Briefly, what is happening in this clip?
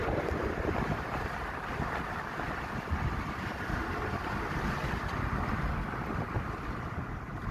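Steady rush of wind and road rumble from inside a moving car, with no clear engine note standing out.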